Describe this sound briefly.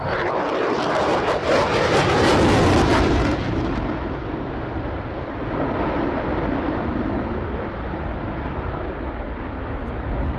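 F-35A Lightning II fighter jet's single Pratt & Whitney F135 turbofan roaring as the jet manoeuvres overhead.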